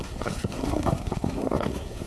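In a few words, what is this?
wind noise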